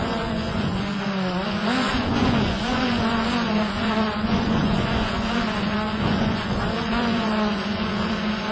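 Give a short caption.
Hubsan X4 Pro quadcopter's motors and propellers whining in flight, heard from on board, with the pitch constantly wavering up and down as the motors correct against gusty wind.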